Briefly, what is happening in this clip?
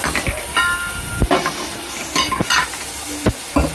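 Oil sizzling steadily in an aluminium pan on a gas flame, with a spatula stirring and scraping against the pan in short, irregular clicks and knocks.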